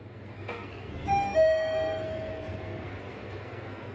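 Mitsubishi elevator arrival chime: two descending ringing notes, ding-dong, that fade over a second or two, with a click just before. Under it runs the steady low hum of the elevator machinery and the landing.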